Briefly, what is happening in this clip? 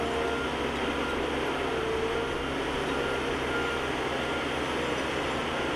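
Heavy bulldozer's diesel engine running steadily, with its reversing alarm beeping over it in an even series.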